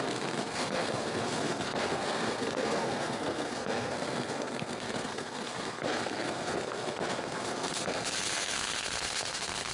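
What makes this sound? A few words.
firework fountain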